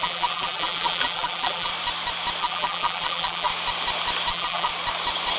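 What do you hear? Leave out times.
A steady electrical hum and buzz with a pulsing low drone, and a few faint clicks.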